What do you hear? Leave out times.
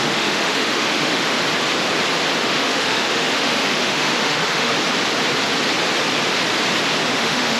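Steady rush of cascading water, unchanging throughout.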